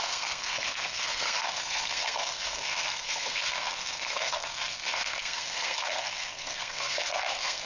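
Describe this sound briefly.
Gloved hands squishing and turning chunks of raw veal in a wet onion-and-spice marinade in a glass bowl: a steady crackle of small squelches and crinkling from the thin plastic gloves.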